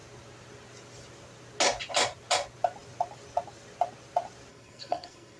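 Computer mouse clicking: a quick cluster of three or four louder clicks a little past one and a half seconds in, then a run of light clicks about three a second, with a few more near the end.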